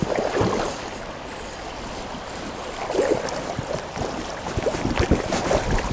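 Shallow river water splashing and sloshing in irregular bursts while a hooked trout is played on a spinning line.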